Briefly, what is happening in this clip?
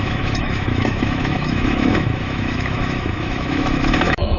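KTM 530 EXC single-cylinder four-stroke motorcycle engine running at low speed as the bike rolls over the loose wooden planks of a bridge, with clattering knocks from the boards.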